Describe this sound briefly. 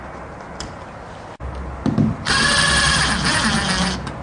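DeWalt Atomic cordless drill/driver driving a light switch's mounting screws into the wall box.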